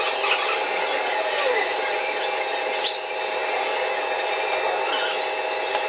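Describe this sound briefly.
A steady whine of several held tones runs throughout.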